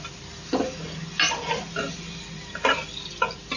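Steel spoon scraping and clinking against a kadai and a steel plate as crisp fried onion slices are scooped out, about six separate short knocks.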